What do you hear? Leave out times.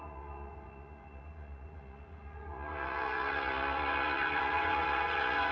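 Air horn of an approaching diesel locomotive sounding.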